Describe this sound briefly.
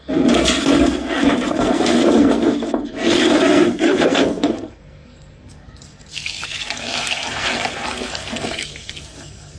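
Water gushing and splashing into a shallow tray of rifle parts in several pours with pauses between them, ending in a spell of crackling splashes.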